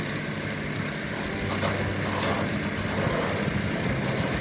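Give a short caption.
Concrete pump truck's diesel engine running steadily as the heavy truck creeps forward over rough, grassy ground, with scattered short clicks and knocks over the engine sound.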